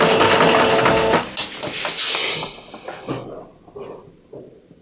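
Electric sewing machine stitching at speed, a fast, even run of needle strokes, as bias tape is sewn down along a corset edge. It stops about one and a half seconds in, followed by a couple of clicks and faint handling sounds.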